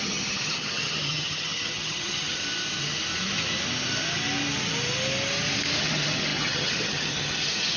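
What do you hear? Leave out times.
Ride noise inside a city bus: steady road and engine noise with a high hiss. For much of the time a steady whine sits over it. Later the engine and transmission pitch rises in several repeated sweeps as the bus accelerates.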